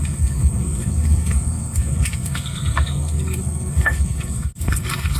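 Insects chirring in a steady, high continuous drone over a low rumble, with scattered light clicks. The sound breaks off for an instant twice.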